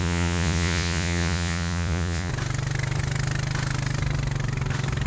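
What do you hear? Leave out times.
ATV engine running steadily at a low, even speed, with the rattle and rush of the machine rolling along a dirt trail.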